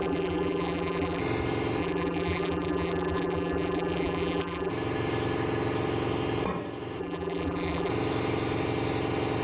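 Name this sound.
spray gun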